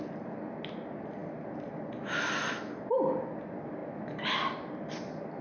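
People eating hot-chili prawns by hand make two short breathy sounds, about two and four and a half seconds in. Just after three seconds comes a brief falling 'mm' from the throat, the loudest sound here, and a few small clicks come from the shells being peeled.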